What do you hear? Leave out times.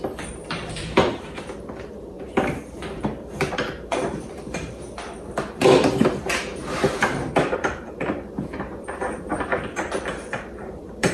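Handling and assembly noise from a Sun Joe electric lawn mower being put together: scattered clicks, knocks and rattles as the handle tubes and clips are fitted into the plastic mower body.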